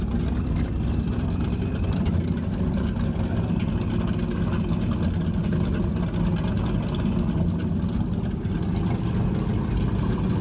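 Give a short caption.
High-performance powerboat's engines rumbling steadily at idle as the boat creeps along at slow speed.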